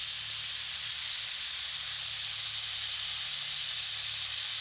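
Rabbit legs sizzling in hot canola oil in a cast-iron skillet: a loud, steady hiss of frying.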